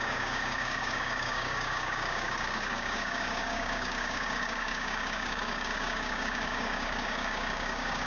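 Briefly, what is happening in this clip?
Mercedes-Benz Integro intercity bus's diesel engine running steadily at close range.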